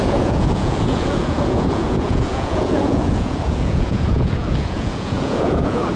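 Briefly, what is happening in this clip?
Sea surf breaking and washing over shoreline rocks, with wind buffeting the microphone.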